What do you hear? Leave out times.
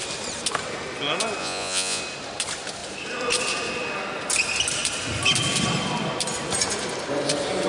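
Fencers' footwork on a sports-hall floor: shoes squeak and feet thud, with scattered sharp clicks.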